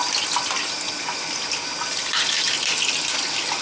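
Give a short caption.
Kitchen tap running steadily into a stainless steel sink as broccoli florets are rinsed under the stream, with a few sharp splashes and knocks.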